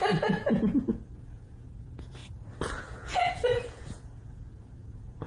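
A person laughing in quick, breathy pulses for about a second and a half, then another short burst of voice about three seconds in.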